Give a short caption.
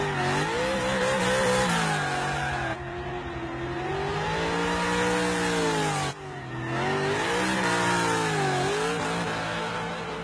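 Limousine engine revved hard while driven at speed in reverse, its note rising and falling repeatedly, with tyres squealing through the drift.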